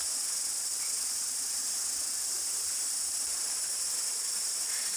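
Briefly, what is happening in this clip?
Steady, high-pitched chorus of insects.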